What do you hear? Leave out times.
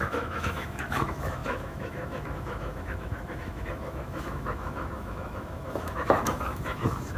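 Dog panting while play-biting a person's hand, with irregular mouthing noises.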